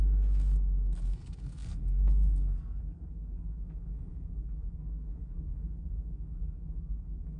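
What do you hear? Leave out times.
Hummer H2 rolling slowly, heard from inside the cabin.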